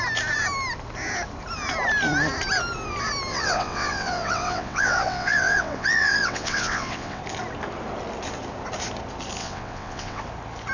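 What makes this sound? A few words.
puppy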